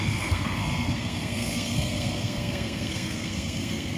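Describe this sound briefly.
Rice combine harvester's diesel engine running steadily, a continuous drone with a faint, slightly wavering hum.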